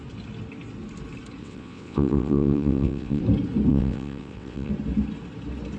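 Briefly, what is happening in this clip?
Steady rain.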